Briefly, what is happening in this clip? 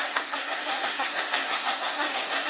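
GWR steam railmotor No.93 running with its auto trailer. Its exhaust beats in a quick, even rhythm, with steam hissing and the coaches' wheels clicking over the rail joints.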